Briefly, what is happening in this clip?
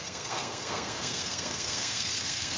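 EMD diesel locomotives of a multi-unit lashup rumbling steadily as the train rolls slowly past, with a hiss over the top.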